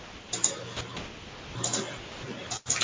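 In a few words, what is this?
clicks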